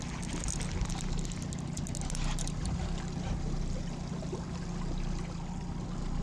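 Outboard motor on a small fishing boat running steadily at trolling speed, a low even hum, with water washing past the hull. A few light high ticks come about half a second in and again near the end.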